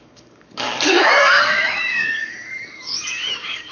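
A person's high-pitched, wavering vocal squeal, starting about a second in and sliding up and down in pitch as it fades over a couple of seconds.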